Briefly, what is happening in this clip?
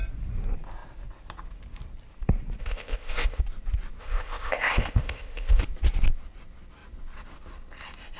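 Vegetables being sliced on a bamboo cutting board. There are two runs of quick, even rasping strokes.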